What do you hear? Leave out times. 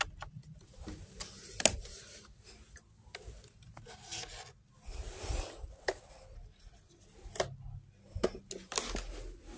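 Handling noise from the Kaito Voyager KA500 weather radio's plastic case and its cardboard box being picked up and moved by hand: irregular clicks, light knocks, scraping and rustling.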